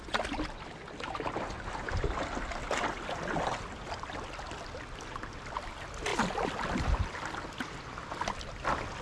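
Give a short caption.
Kayak paddling on a river.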